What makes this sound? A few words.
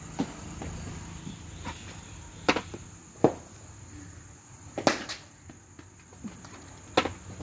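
cricket ball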